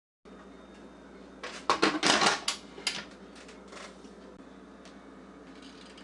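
Metal lid of an electric pressure cooker clattering and clicking as it is set on and locked shut, about one and a half seconds in, followed by a couple of lighter clicks.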